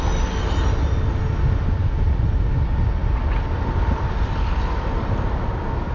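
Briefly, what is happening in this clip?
Street traffic on a wide multi-lane city road: a continuous low rumble of passing cars, with a faint steady tone running under it.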